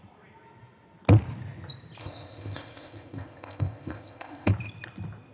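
A table tennis rally: the celluloid-type ball clicks off the rackets and the table in a quick run of sharp ticks. Brief squeaks come from shoes on the court floor. Two loud thumps stand out, the first and loudest about a second in, the second near the end.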